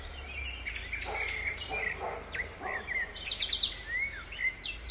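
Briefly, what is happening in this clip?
Small birds chirping and calling in many short, high chirps and whistles.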